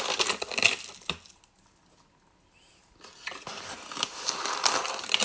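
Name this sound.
pouring sugar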